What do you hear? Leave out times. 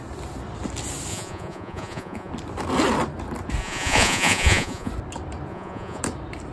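Packing paper crinkling and rustling as it is pulled out of a new handbag, with scattered small clicks and scrapes of handling.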